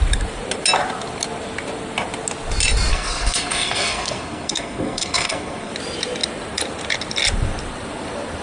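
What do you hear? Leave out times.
Black end cap being pushed and turned by hand onto the top of a stainless steel reverse osmosis membrane housing: irregular clicks, clinks and short scrapes of plastic against metal.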